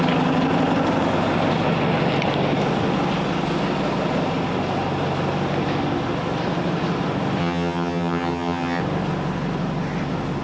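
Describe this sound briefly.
Engine of railway track-maintenance equipment idling steadily, a constant low hum, with an even hiss of rain over it.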